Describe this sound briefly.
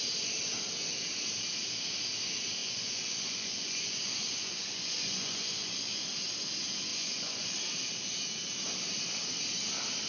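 Two-torch gantry submerged-arc beam welding machine running, a steady high hiss over a low hum.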